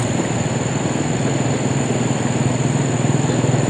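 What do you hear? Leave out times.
Steady rush of a fast-flowing river running high after a flood.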